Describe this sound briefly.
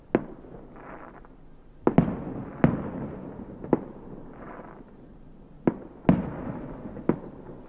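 Distant New Year's fireworks going off across a neighbourhood.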